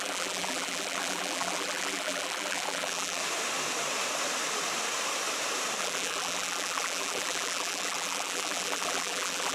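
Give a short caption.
Small waterfall pouring off a rock overhang into a pool below: a steady rush of falling and splashing water.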